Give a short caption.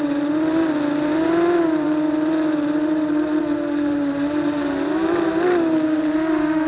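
ZMR250 racing quadcopter's brushless motors and propellers whining up close from the onboard camera, a steady, loud drone whose pitch rises and dips again and again with throttle changes.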